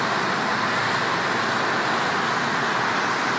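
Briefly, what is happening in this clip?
Steady noise of dense road traffic on multi-lane city highways, with the low drone of vehicle engines underneath.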